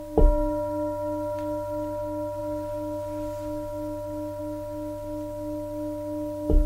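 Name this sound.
singing bowl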